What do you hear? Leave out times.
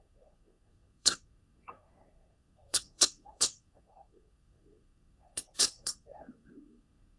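About ten light, sharp clicks at uneven spacing, some in quick runs of two or three, from fingers handling a small chainsaw carburetor hooked to a hand pressure tester.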